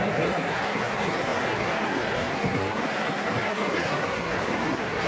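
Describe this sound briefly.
A steady rushing noise with no distinct hits or tones in it.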